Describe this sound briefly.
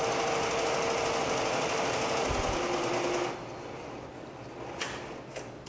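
Barudan multi-head commercial embroidery machine stitching at speed: a loud, steady machine chatter that drops in pitch as the machine slows.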